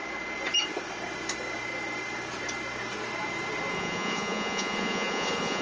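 Avaya Definity PBX cabinet powering up: a sharp click about a second in and a smaller one shortly after, then a steady hum of its cooling fans building from about four seconds in.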